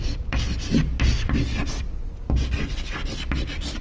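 Pen scratching across paper in a run of writing strokes, with a few sharper taps along the way.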